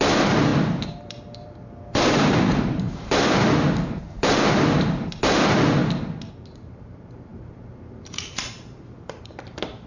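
Five pistol shots, the first alone and the last four in quick succession about a second apart, each with a long echoing tail in an indoor firing range. Faint light clicks follow near the end.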